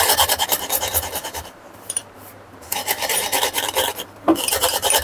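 Wooden rolling pin rolled back and forth over dry-roasted cumin and whole coriander seeds on a chakla, crushing them coarsely. It makes rapid scraping strokes in three bouts with short pauses between.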